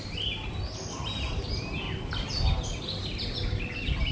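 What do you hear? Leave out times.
Birds chirping and calling throughout.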